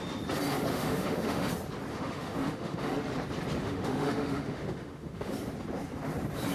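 Passenger coaches of a steam-hauled heritage train running over the rails: a continuous rumble with the clickety-clack of wheels on rail joints, heard close from a carriage window.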